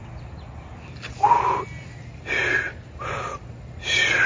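A man trying and failing to whistle: four short, breathy blows of air through the lips with only a faint tone, starting about one and a half seconds in, the last one sliding down in pitch.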